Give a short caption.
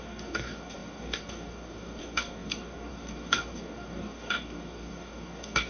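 Metal fork clinking and scraping against a plate while eating.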